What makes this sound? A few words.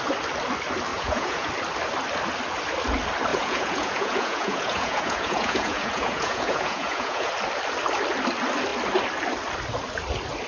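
stream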